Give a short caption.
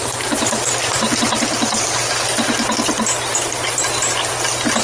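A dog licking frozen dog ice cream from its bowl: several runs of quick, rapid clicking licks.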